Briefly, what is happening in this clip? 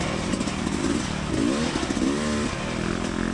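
Dirt bike engine running continuously while being ridden on singletrack trail, its pitch rising and falling as the throttle is opened and closed, with a few sharp knocks.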